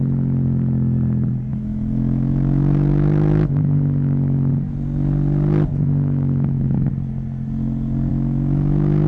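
KTM 790 Duke parallel-twin engine through an Akrapovic exhaust, riding at speed. The engine note rises under throttle and then drops abruptly three times, with a sharp crack from the exhaust at the second and third drops.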